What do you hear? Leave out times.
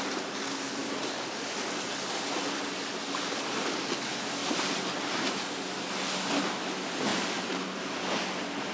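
Choppy wake water churning and splashing around a small aluminium outboard boat, over a steady low engine drone, with a few short sharp slaps of water now and then. Wind buffets the microphone.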